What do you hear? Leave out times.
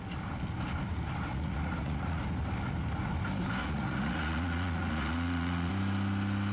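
A 12-valve Cummins inline-six diesel with compound turbochargers, swapped into a Ford F100, runs loudly.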